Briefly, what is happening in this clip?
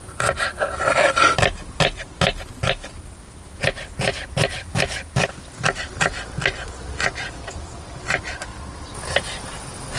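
Kitchen knife chopping a peeled onion on a wooden cutting board.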